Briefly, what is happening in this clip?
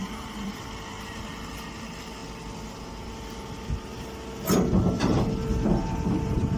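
Straw baler's motor running with a steady hum.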